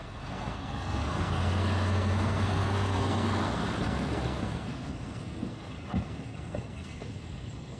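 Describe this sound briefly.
Z4p diesel locomotive running under power as it moves off.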